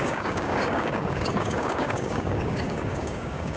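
Jeep driving over rough off-road ground: a steady low rumble under an irregular clatter of knocks and clicks from the tyres and chassis working over the terrain.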